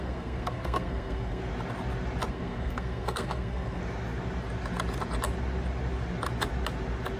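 Scattered light clicks and taps as fingers press and shift a laptop processor chip, an Intel i7-2670QM, into its socket, some clicks coming in quick pairs. A steady low hum runs underneath.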